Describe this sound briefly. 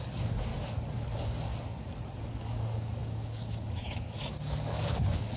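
Light metallic jingling and clicking of dog collar and leash hardware as the dogs walk, coming in irregular bursts, over a low steady hum.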